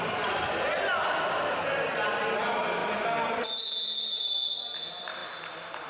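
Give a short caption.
A basketball bouncing on a wooden gym floor during play, with players' voices echoing around a large hall.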